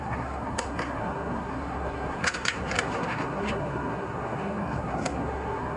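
A few light clicks and taps as the load cell platform is set down onto the Baratza Forte grinder, with a cluster of them about two to two and a half seconds in, over a steady background hiss and hum.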